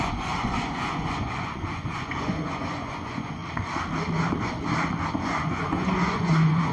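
Whiteboard duster rubbing back and forth over the board's surface, a steady scrubbing as the writing is erased.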